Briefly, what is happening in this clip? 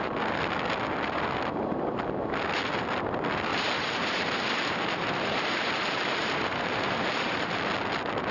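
Loud, steady rush of airflow over the microphone of an onboard GoPro on an X8 FPV plane in flight.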